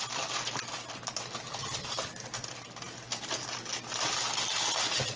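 Clear plastic shrink-wrap crinkling as it is handled and pulled off a trading-card box by hand, a faint run of small crackles that gets a little busier near the end.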